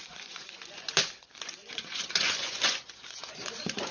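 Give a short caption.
Brown kraft-paper parcel wrapping being torn and crumpled by hand, in irregular loud rustling bursts with short pauses between them.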